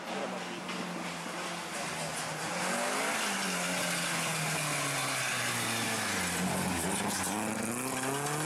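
A Talbot Sunbeam rally car's engine at speed. Its pitch falls as the car brakes into the corner, bottoms out about six and a half seconds in, then rises as it accelerates away. Its rear bumper is hanging loose and dragging along the tarmac.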